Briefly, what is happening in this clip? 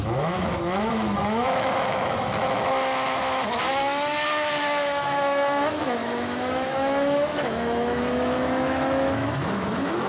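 K20-swapped Honda Civic drag car's engine revving hard through a burnout.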